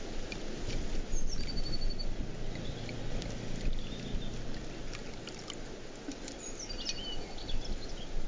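Birch sap poured from a swing-top glass bottle into wooden cups, over a steady low rushing noise, with a few light clicks from handling. A small bird sings the same short trilling phrase twice, about one and a half seconds in and again near the end.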